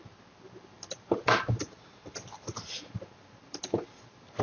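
Computer keyboard keys tapped in scattered, irregular clicks, a few in quick clusters, the loudest about one and a half seconds in.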